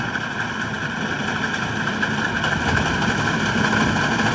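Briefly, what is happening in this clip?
Massey Ferguson 385 tractor's four-cylinder diesel engine running steadily while driving a front-mounted wheat reaper through standing wheat.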